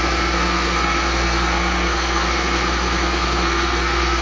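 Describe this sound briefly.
Case IH Magnum 310 tractor's six-cylinder diesel engine running steadily under way, heard close to its exhaust stack.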